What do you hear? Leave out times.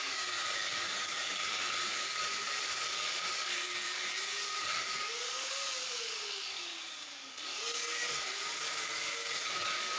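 Angle grinder with a cutter blade cutting through an aluminum heat sink clamped in a vise: a loud, continuous grinding hiss, the motor's pitch rising and falling as it cuts.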